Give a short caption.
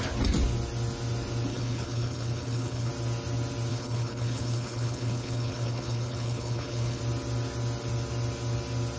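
Steady electrical hum from workshop equipment.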